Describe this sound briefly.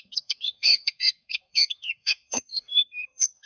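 Long-tailed shrike (cendet) singing a fast, varied chatter of rapid high notes.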